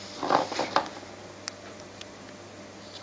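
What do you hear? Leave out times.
Maltese dog playing with horse chestnuts on a laminate floor.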